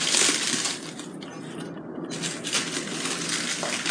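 Plastic shrink wrap crinkling and rustling as it is pulled off by hand, dropping quieter for about a second in the middle before the crinkling picks up again.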